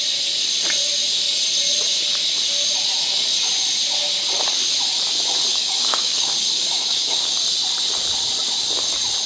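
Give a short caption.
Daytime tropical rainforest insect chorus.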